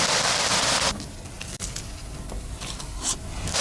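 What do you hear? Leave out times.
Batter balls deep-frying in hot vegetable oil in a pan, a steady sizzle.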